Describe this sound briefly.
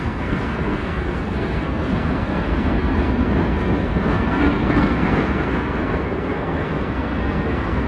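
Freight cars rolling past at close range: a steady, loud rumble and clatter of steel wheels on the rails.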